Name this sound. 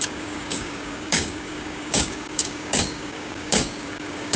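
hammer on anvil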